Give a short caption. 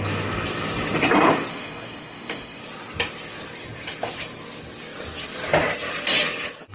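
Lamb pieces sizzling as they brown in a stainless steel pot, stirred with a spoon that scrapes and knocks against the pot.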